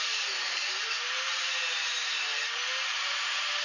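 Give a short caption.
Angle grinder with a cutting disc slicing through the metal mudguard bracket on a motorcycle's rear frame. It runs continuously, its motor pitch sagging and recovering again and again as the disc is pushed into the cut.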